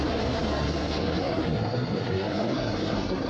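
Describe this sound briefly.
Steady engine and tyre noise of a vehicle driving along a highway at speed.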